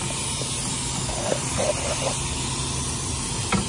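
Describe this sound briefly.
Steady hiss, with a few faint metallic clicks and taps as a long bolt is worked out of the rear suspension by hand.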